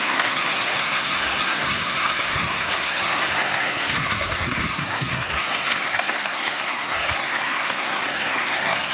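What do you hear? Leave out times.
Foam-laden sewage outflow rushing and churning in a steady stream of water.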